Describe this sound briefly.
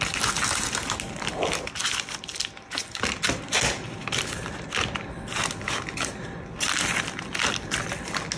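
Parchment paper crinkling and rustling under hands as a cream-spread sponge sheet is rolled up on it.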